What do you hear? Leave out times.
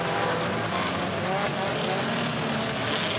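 Many big-car banger racers' engines revving at once, their pitches rising and falling over each other.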